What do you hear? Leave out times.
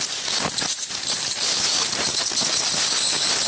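Ultrasonic dental scaler working along a dog's tartar-covered teeth. A steady high hiss runs under a rapid, irregular crackle of clicks as the tip chips tartar off.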